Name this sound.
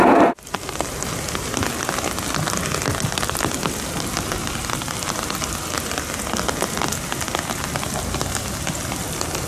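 rain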